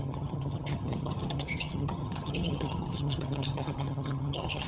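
Tennis rally on a hard court: sharp knocks of racket hits and ball bounces mixed with players' running footsteps and shoe scuffs. A low steady hum comes in about three seconds in.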